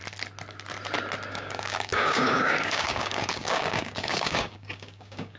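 Foil wrapper of a Yu-Gi-Oh booster pack crinkling and being torn open by hand, with scattered crackles and the loudest tearing about two and three and a half seconds in.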